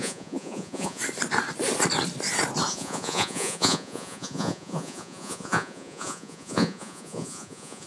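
French bulldog breathing and mouthing a person's hand as she is petted: soft, irregular short clicks and breaths, most frequent in the first half.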